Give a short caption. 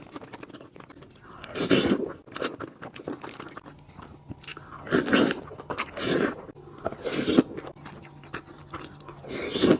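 Close-miked eating sounds.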